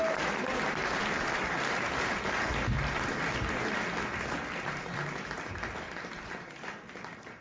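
Live audience applauding, the clapping growing steadily quieter and fading out near the end. A single low thump about two and a half seconds in.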